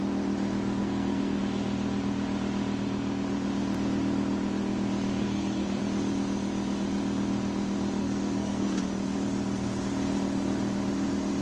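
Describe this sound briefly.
Small engine of a motorised portable snow blower running steadily at one speed.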